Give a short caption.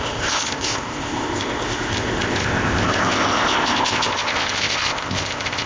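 A vehicle passing by on the street.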